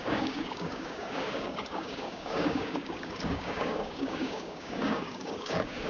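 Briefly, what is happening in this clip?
Kayak paddle strokes dipping and splashing in calm water, with repeated surges of splashing and water lapping against the plastic sit-in kayak's hull, and some wind rumbling on the action camera's microphone.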